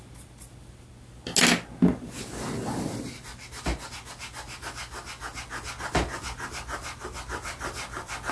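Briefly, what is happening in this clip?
Drawing strokes.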